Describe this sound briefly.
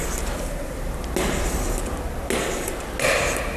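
Light, sharp taps of a stylus on a tablet's writing surface as digits are written by hand, about eight taps at irregular intervals.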